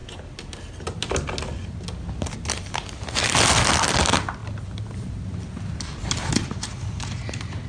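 Clear plastic bag crinkling loudly for about a second as a bearded dragon scrambles over it, with lighter scattered crinkles and clicks before and after.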